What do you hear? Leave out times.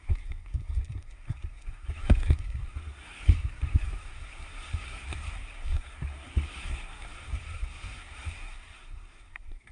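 Mountain bike descending a rough forest singletrack, heard through the rider's action camera: a low rumble with irregular knocks and jolts as the bike runs over roots and bumps.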